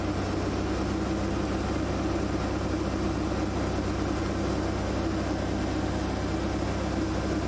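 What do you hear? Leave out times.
Mercedes OM642 3.0-litre V6 diesel engine running steadily at a raised speed of just under 2,000 rpm, held there for a forced diesel particulate filter regeneration.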